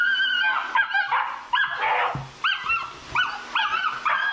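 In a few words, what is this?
puppy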